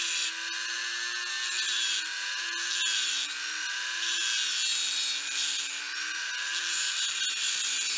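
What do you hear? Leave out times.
Handheld Craftsman variable-speed rotary tool with a small cut-off wheel cutting through a brass pen tube.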